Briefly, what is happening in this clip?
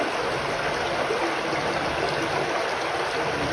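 Shallow creek water trickling and flowing over rocks in a steady wash.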